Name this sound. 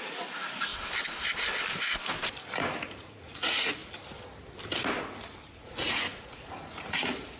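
shovel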